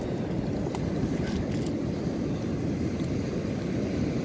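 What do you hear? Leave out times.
Steady wind rumbling over the microphone, mixed with the wash of sea surf on the shingle.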